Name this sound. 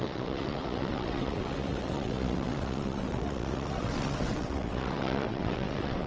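ocean waves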